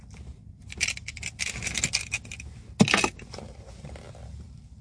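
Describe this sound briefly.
Candy packaging being handled: rustling and crinkling of a foil-and-plastic wrapper.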